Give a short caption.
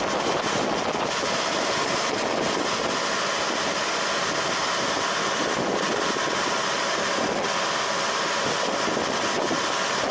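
Combine harvester running steadily.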